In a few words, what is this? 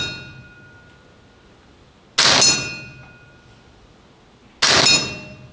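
airsoft rifle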